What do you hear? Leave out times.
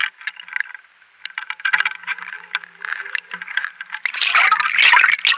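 Irregular crackling and clicking with a few louder scrapes, picked up underwater by a camera in its waterproof housing.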